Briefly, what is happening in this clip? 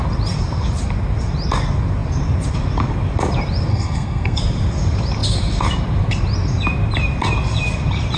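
Tennis balls struck by rackets in a rally.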